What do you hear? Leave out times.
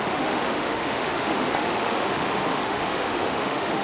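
A river in flood, its fast, swollen current making a steady rushing sound.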